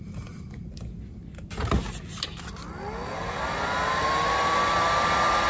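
A sharp click about one and a half seconds in, then an electric heat gun's fan motor spinning up: a whine rising in pitch that levels off into a steady blowing hiss, growing louder as it comes up to speed.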